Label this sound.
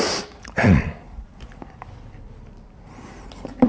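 sneeze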